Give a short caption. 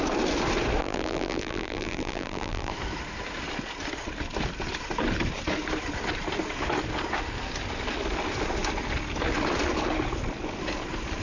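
Mountain bike rolling fast down a dirt trail, heard from a chest-mounted GoPro: a steady rushing rumble of tyres and wind that swells and fades several times, with frequent short rattles and knocks as the bike hits bumps.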